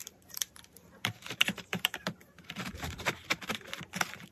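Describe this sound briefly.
Pens being slid into and out of the pockets of a leather pen case: leather rubbing, pen clips and keychain charms clicking and jangling, in short irregular bouts of handling noise with brief pauses between.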